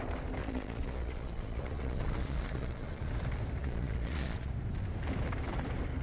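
Wind buffeting a helmet or chest-mounted action camera's microphone during a fast mountain-bike descent, a constant deep rumble, with bike tyres crunching and rattling over a dry dirt trail.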